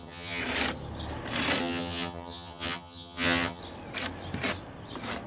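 Notched trowel scraping thinset mortar onto an OSB board in a run of short, uneven strokes, roughly two a second.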